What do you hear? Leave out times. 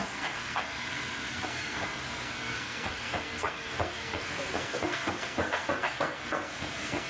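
Hands handling and pressing leather and rubber patch pieces onto a worn boot insole: soft scuffs and small taps over a steady hiss.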